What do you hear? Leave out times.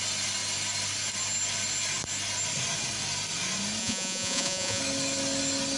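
Freshly roasted coffee beans pouring out of a drum roaster into its cooling tray, a steady rushing rattle, while the tray's rotating stirring arms churn through them.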